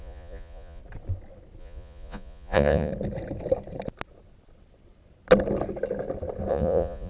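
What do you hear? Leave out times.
Muffled underwater sound of a diver spearfishing in a river, heard through a waterproof camera.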